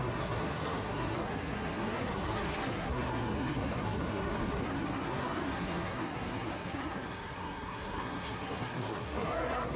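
Ocean surf washing and breaking against the boulders of a rock jetty, a steady rushing with wind buffeting the microphone.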